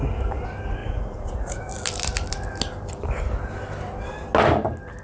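Domestic chickens calling, with a few light clicks and one short, loud call near the end.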